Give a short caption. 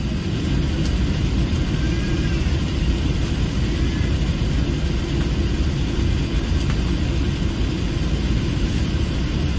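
Steady low rumble inside the cabin of a Boeing 787-9 as it taxis with its jet engines near idle.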